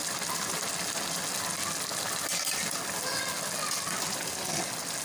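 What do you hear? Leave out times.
Pot of rice simmering with a steady bubbling hiss as the last of its cooking water boils off before the rice goes on dum.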